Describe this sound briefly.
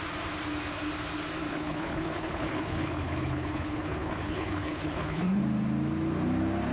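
Ram pickup's 5.7-litre Hemi V8 running on a chassis dyno to bring the coolant back up to about 180 degrees, its pitch wandering up and down.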